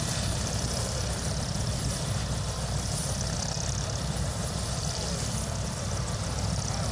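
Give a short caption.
Vietnam-era Bell UH-1 "Huey" helicopter running on the ground ahead of takeoff, its engine and main rotor making a loud, steady din.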